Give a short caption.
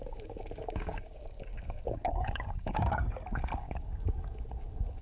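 Water sloshing and bubbling as heard by an underwater camera.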